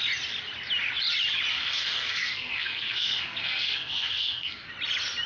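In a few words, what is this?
bird flock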